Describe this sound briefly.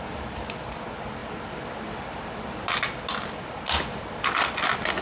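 Small metal hand tools and parts clicking and clinking on a work mat as they are handled, picked up and put down. Scattered single clicks.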